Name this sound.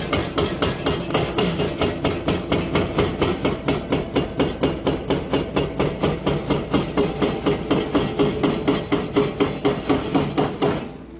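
hydraulic breaker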